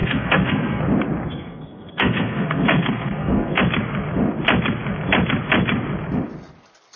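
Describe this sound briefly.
AR-15-style rifle with iron sights fired in rapid strings of several shots, with short pauses between strings, each shot echoing.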